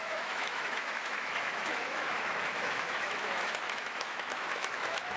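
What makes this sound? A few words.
audience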